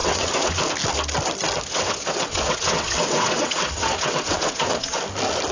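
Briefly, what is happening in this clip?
Garden hose spray nozzle jetting water onto a car's body and wheels: a dense, crackling splatter of water with irregular low rumbles.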